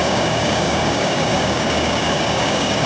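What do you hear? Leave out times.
Antonov An-22 Antei's four Kuznetsov NK-12 turboprops, driving contra-rotating propellers, running on the ground after start-up: a loud, steady drone with high whining tones over it.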